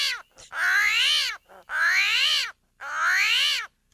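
Armadillo calling: a series of pitched cries, each just under a second long, rising and then falling in pitch, about one a second.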